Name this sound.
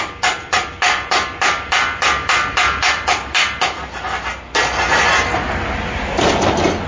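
chipping hammer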